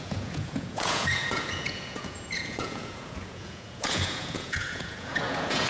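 Badminton rally: rackets strike the shuttlecock about five times as sharp, irregular cracks, with short high squeaks of court shoes on the floor between the shots.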